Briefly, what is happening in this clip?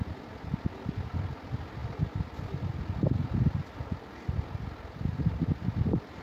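Low, irregular rumbling with soft thumps on the microphone, with no clear tone or rhythm.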